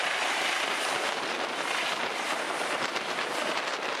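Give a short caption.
Turbine helicopter lifting off and climbing away: a steady rush of engine and rotor noise that holds at an even level.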